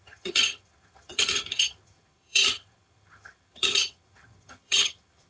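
Ice cubes dropped one at a time into a glass jar: about six separate clinks, roughly one a second.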